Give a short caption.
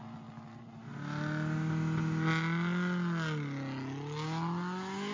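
Rally car engines under hard acceleration, the revs climbing and dropping over and over with gear changes, in several separate stretches with abrupt cuts between them.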